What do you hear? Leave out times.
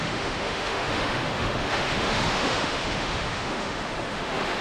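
Small ocean surf waves breaking and washing up the beach.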